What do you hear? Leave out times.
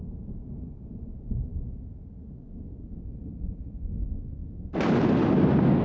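Deep rumbling booms.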